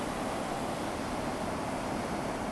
Gravação das ondas da praia da Lagoinha em Ubatuba, São Paulo. Dia nublado com maré alta.
Record the waves of Lagoinha beach in Ubatuba, São Paulo. Cloudy with high tide.
Ubatuba - SP, Brazil, August 2018